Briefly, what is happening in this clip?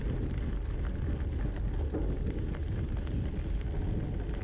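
Wind buffeting the microphone while a cyclocross bike rides at speed over a dirt trail: a steady heavy rush of wind and tyre noise, with many small clicks and rattles from the bike over rough ground.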